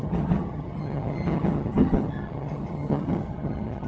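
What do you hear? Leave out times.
E233-5000 series electric train running, heard from inside the car: a steady rumble with irregular clacks of the wheels over rail joints.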